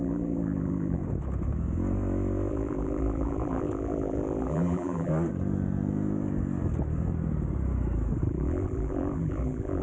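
Kawasaki KX250F motocross bike's single-cylinder four-stroke engine running under throttle, its pitch rising and falling as the rider works the throttle, with a quick rev up and back down about four and a half seconds in.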